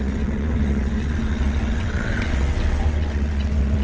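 Semi truck's diesel engine running, heard from inside the cab as a steady low drone that grows slightly louder toward the end.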